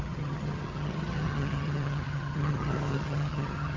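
Street traffic: a steady low engine rumble from motor vehicles, with the general hum of the street above it.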